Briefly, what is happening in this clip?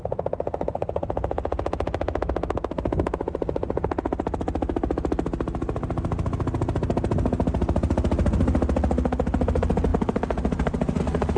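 Light two-bladed helicopter flying low, its main rotor making a fast, steady chop over the engine.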